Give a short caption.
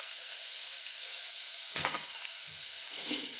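Chopped onion sizzling in hot oil in an aluminium pot, a steady frying hiss.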